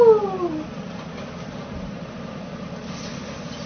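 A cat meows once, a single call that falls in pitch and lasts under a second.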